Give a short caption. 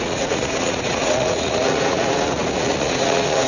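Rotax Max 125cc two-stroke kart engine running hard, heard from onboard the kart. Its pitch dips and rises with the throttle through the corners.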